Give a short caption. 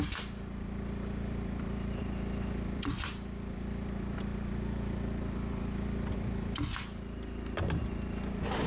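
Nail gun firing into pine boards.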